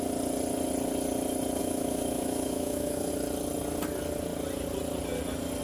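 Steady machine hum with a constant pitched drone and a faint high whine. One faint click comes about four seconds in.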